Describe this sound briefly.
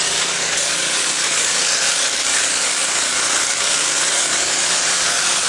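Steady hissing mechanical din of a race-car garage area, with portable generators and compressed-air equipment running and no single sound standing out.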